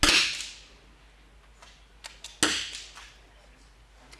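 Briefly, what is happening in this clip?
Five smallbore .22 rimfire target rifle shots, each a sharp crack with a short echoing tail, fired at uneven intervals by several shooters on the firing line.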